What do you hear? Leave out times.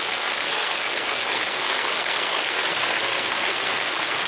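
Chicken wings deep-frying in a wok of hot oil.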